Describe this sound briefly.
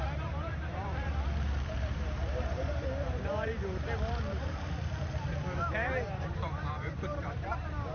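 Tractor diesel engines running with a steady deep rumble, with many voices of a crowd over it.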